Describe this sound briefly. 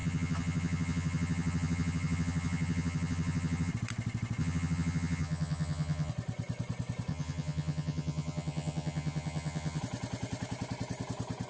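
Royal Enfield motorcycle engine idling with a steady, even beat.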